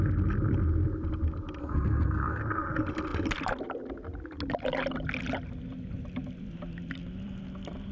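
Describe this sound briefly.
A GoPro in its waterproof housing being lowered on a line into the sea: a muffled rumble while it hangs above the water.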